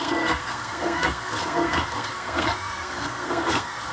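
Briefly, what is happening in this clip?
Handheld immersion blender running steadily in a bowl of liquid, its motor giving a high whine that wavers slightly in pitch, with scattered clicks and splashes from the blade head churning. It is beating oil into an orange-juice dressing to thicken it.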